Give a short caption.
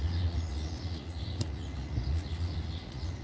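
Outdoor background with no speech.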